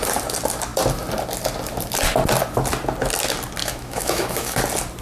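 Clear plastic shrink-wrap being torn open and peeled off a cardboard card box, crinkling in irregular crackles with a few sharper snaps.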